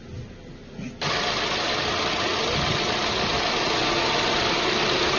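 Holden Trax's Ecotec four-cylinder petrol engine running at a steady idle, heard close up in the open engine bay with its new coil pack fitted. The engine sound starts abruptly about a second in.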